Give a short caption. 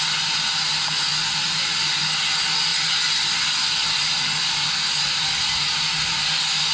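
Small steam tank locomotive hissing steam steadily, an even high hiss with a low steady hum beneath it and no exhaust beats.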